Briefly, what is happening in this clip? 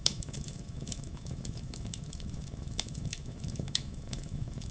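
Wood fire crackling in a fireplace: irregular sharp pops and snaps over a steady low rumble of the flames, with a few louder pops.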